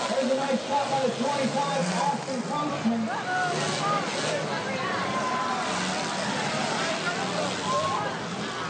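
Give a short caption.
Demolition derby compact cars' engines running and revving in rising and falling sweeps, mixed with crowd chatter, with a few sharp knocks of cars hitting each other.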